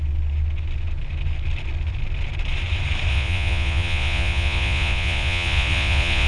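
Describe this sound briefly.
Wind buffeting the microphone of an action camera mounted outside a moving car, a heavy low rumble, with road and tyre noise.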